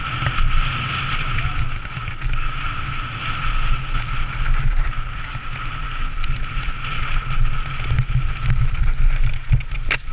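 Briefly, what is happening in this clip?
Mountain bike ridden fast down a dirt trail, heard from a helmet camera: heavy wind buffeting on the microphone over tyre and frame rattle, with a steady high hum and a few sharp knocks from bumps along the way.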